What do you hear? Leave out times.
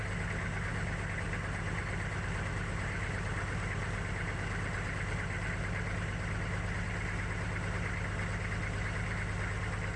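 The 6.5-litre turbo-diesel V8 of a 1999 GMC 3500 pickup running under way, heard from beneath the truck with steady road and wind noise.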